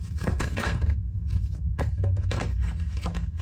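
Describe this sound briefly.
Deck of tarot cards being shuffled.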